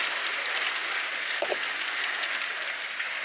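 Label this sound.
rain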